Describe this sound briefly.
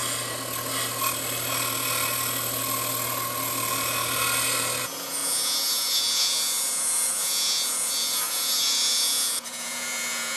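Scattered clicks and short scraping sounds of hand work.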